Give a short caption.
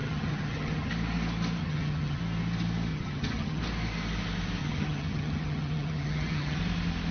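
The engine of an earth-moving machine running steadily, with its pitch rising and falling a little now and then as it works.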